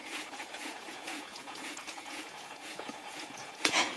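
Husky licking a hard carob Easter egg held in a hand: faint, irregular wet licks and smacks of the tongue on the egg, with a louder smack near the end.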